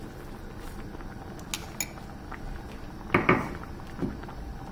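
Light clicks and clinks of kitchen utensils against metal cookware, with two sharp clicks a little before two seconds in and the loudest clatter about three and a half seconds in. A softer knock follows.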